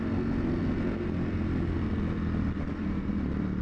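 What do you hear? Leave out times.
Ducati Panigale V4 superbike with a Termignoni exhaust, heard from the rider's seat.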